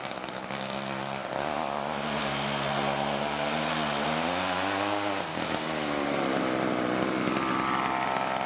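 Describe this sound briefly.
McCulloch MC-92 single-cylinder two-stroke kart engine running hard, its pitch rising and falling repeatedly as the kart is driven.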